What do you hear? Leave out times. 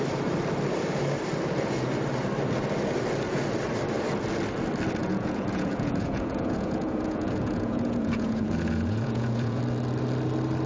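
Mitsubishi race car's engine heard from inside the car over wind and road noise.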